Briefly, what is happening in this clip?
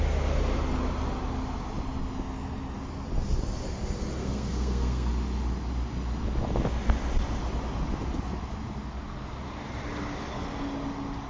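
Cars and trucks driving past at speed on a dual-carriageway expressway: a steady wash of tyre and engine noise that swells as each vehicle goes by.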